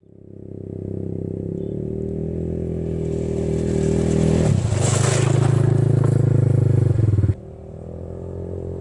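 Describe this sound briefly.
Quad bike (ATV) engine running and being driven, its pitch rising and falling again and again as the throttle is opened and eased.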